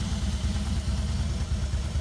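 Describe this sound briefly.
A 2012 Harley-Davidson Fat Boy Special's Twin Cam 103 V-twin idling steadily through Cobra exhaust pipes.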